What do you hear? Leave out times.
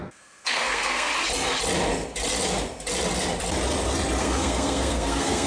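Rock buggy engine running loud and steady as the buggy backs out of the shop.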